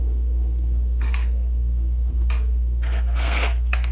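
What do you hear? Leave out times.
Scattered light clicks and taps as a kitten steps along a bathtub rim, its collar tag and claws knocking on the tub.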